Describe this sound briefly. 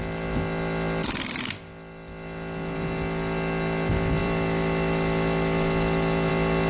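Handheld pneumatic capping tool running briefly as it screws a flip-top cap onto a plastic bottle.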